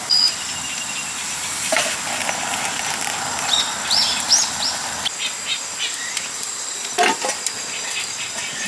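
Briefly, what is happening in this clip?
Outdoor dusk ambience: insects trilling steadily in high thin tones.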